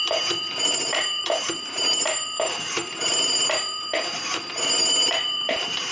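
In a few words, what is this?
rotary dial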